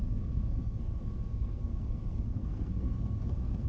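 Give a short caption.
Cessna 310's twin piston engines at low power, with a steady low rumble heard from inside the cockpit as the plane rolls out on the runway after landing. A thin whine slowly falls in pitch as the aircraft slows.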